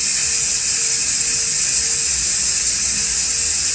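Steady, even hiss with a faint constant hum under it and no distinct events: room tone.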